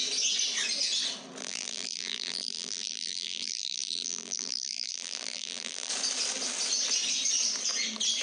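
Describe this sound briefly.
Dense, continuous chatter of many small birds chirping at once, with rustling as a plastic sack and birds are handled.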